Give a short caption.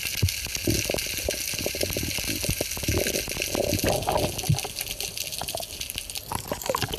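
Underwater water ambience picked up by an action camera: a steady high hiss with scattered small clicks and knocks.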